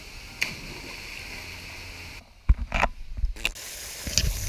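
Steady rush of water from a poolside waterfall, with a short splash about half a second in. After a brief dropout a little past halfway, loud knocks and bumps from a handheld action camera being handled.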